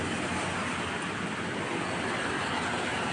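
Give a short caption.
Steady road traffic noise, a continuous wash of passing vehicles without distinct events.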